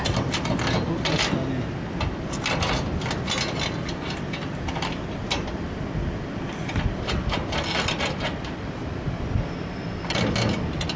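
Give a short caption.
Aluminium solar-panel mounting rail and L-bracket clicking and scraping as the rail is slid and set on the bracket's lug.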